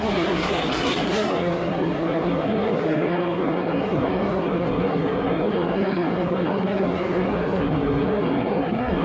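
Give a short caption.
Steady outdoor rushing noise, even and unbroken.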